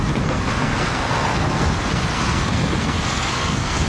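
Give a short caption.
Wind buffeting the camera microphone: a loud, unsteady rumble.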